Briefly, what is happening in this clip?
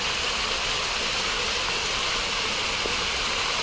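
Water rushing steadily in a mountain stream, an even unbroken noise of flowing water.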